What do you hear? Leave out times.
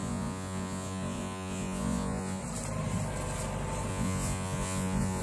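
Kubota 5501 tractor's four-cylinder diesel engine running steadily under load as it hauls a trailer heavily loaded with sugarcane.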